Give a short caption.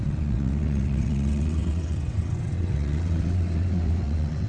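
Auto-rickshaw engine running steadily, its note shifting a few times as it changes speed.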